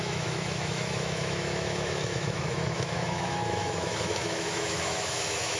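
Polaris RZR side-by-side's engine running steadily as it wades hood-deep through muddy water, with water churning around the half-submerged machine.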